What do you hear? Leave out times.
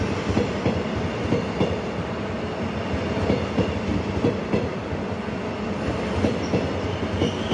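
Passenger train coaches rolling slowly past, wheels clicking over the rail joints.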